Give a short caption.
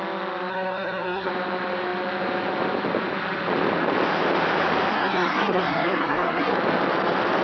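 DJI F550 hexacopter's six electric motors and propellers humming steadily in flight, heard from a camera mounted on the craft itself.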